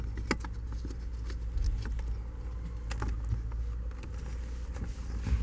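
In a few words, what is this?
handling noise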